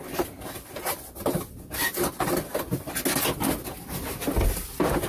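Cardboard coffee-machine box being handled and opened on a counter: irregular rustling, scraping and light knocks of the carton and its packing, with a dull thump toward the end.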